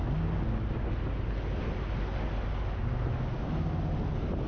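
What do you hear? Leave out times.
Motorboat under way: a low engine hum under steady rushing water along the hull, with wind buffeting the microphone.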